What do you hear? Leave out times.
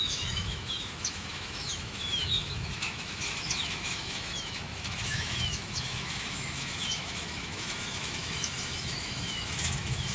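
Freight train of hopper wagons rolling slowly past in a low, uneven rumble, with small birds chirping many short chirps over it.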